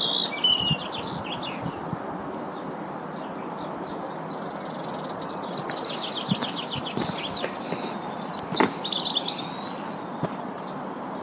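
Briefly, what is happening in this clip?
Songbirds singing: several short, high, rapid trilling phrases.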